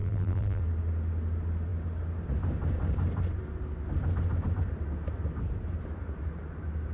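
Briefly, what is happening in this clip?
Steady low drone inside a moving car's cabin: engine and road noise while driving.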